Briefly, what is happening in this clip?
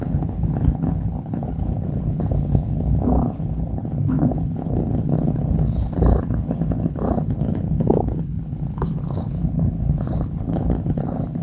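Domestic cat purring steadily, a low continuous rumble, while being stroked, with soft scattered rustles and clicks of the hand moving over fur and bedding.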